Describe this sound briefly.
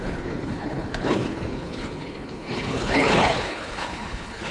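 Traxxas X-Maxx electric RC monster truck driving in bursts: its motor and drivetrain whine rising and falling with each burst of throttle over tyre noise on pavement.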